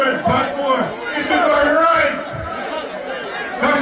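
Speech: a man speaking loudly into a handheld microphone, amplified, with other voices chattering behind him.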